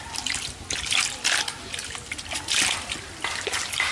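Water splashing in short bursts at a pond's surface as a hooked fish is pulled up on a bamboo pole and line.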